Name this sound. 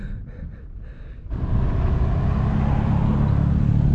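wind noise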